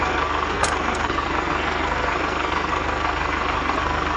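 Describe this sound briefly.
A steady engine idling hum runs without a break.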